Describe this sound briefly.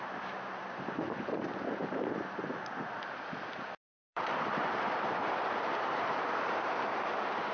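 Outdoor city street ambience with traffic going by, a steady noisy wash in several separate clips.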